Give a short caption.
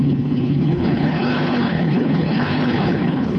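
Simulated motorcycle engine sound played by an engine-sound speaker module fitted to a Super Soco electric motorcycle.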